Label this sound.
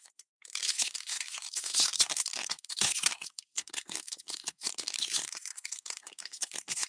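booster pack wrapper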